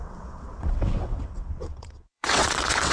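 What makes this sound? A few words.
rustling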